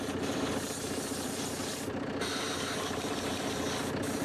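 Compressed air hissing loudly as the tractor's air filter housing cover is blown clean, the air cutting off briefly twice. A diesel tractor engine idles steadily underneath.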